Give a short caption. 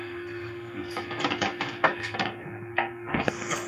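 Wooden spatula stirring beef and masala in a stainless steel pan.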